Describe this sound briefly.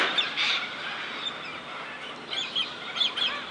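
Birds calling repeatedly in short calls over a steady background hiss.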